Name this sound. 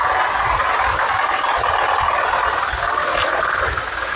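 insect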